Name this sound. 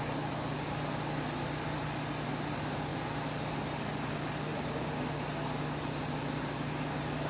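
welding arc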